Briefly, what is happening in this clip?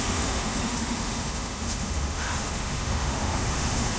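Street traffic.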